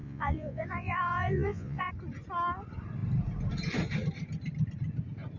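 Steady low rumble of engine and road noise from a moving vehicle on the road, with a short rush of noise about three and a half seconds in.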